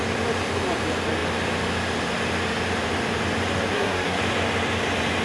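Steady low engine hum from heavy machinery and traffic at a roadworks site, with a faint murmur of distant voices.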